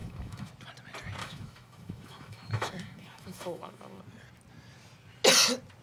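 Soft rustling and small knocks of people settling at a press-conference table, with faint murmured voices, then one short loud cough near the end.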